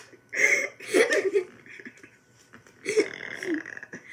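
A girl burping after drinking soda, with giggling laughter around it.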